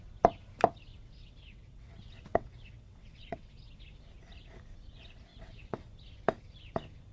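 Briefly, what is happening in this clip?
Wood being carved by hand with a blade.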